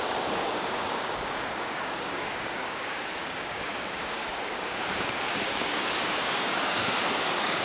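Surf breaking and washing on a beach, a steady rushing wash of waves, with some wind on the microphone.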